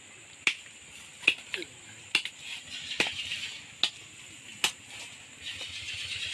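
Sharp knocks repeating at an even pace, about one a second, seven in a row, stopping about four and a half seconds in.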